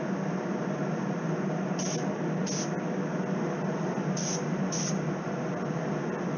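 Gravity-feed spray gun hissing in four short trigger pulls, two pairs each about half a second apart, laying Cerakote coating on small hanging parts. Under it runs the steady rush of the spray booth's ventilation fan.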